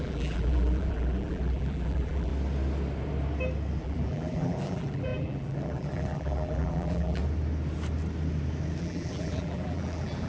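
Steady low engine rumble of motor traffic, with two short horn toots about three and a half and five seconds in.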